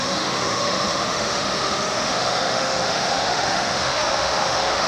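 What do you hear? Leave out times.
Paramotor's backpack engine and propeller droning steadily as it flies past low overhead.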